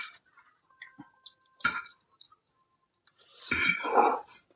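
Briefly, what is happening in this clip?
A fork clinking and scraping on a ceramic plate while a person eats fried instant noodles, with chewing sounds between. Irregular short clinks with quiet gaps between.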